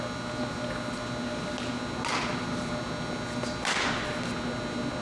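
Badminton rally: sharp racquet strikes on a shuttlecock, a few in a row about two seconds apart, the loudest about four seconds in with a hall echo trailing after it, over a steady background hum.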